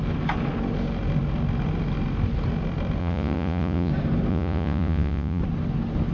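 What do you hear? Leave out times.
Sea-Doo Fish Pro personal watercraft's engine running steadily, under wind and water noise.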